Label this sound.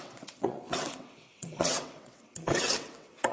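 hand plane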